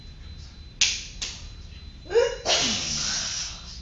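A person's non-speech breathing sounds: two sharp breath bursts about a second in, a short rising voiced cry just after two seconds, then a long hissing exhale with a falling voice lasting about a second.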